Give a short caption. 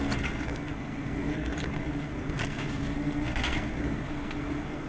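Mercedes-Benz Citaro city bus standing at a stop with its rear engine idling steadily.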